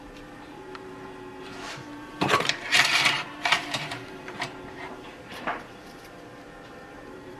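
Small hard objects rattling and clicking as they are handled on a workbench: a cluster of sharp clatters lasting about three seconds around the middle, over faint steady background tones.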